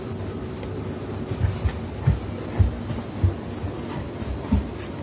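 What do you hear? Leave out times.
A steady high-pitched tone holds throughout.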